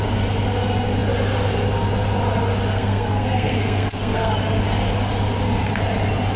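Stainless steel case back being fitted onto a Casio Edifice watch case: two small metallic clicks about two seconds apart, over a steady low background hum.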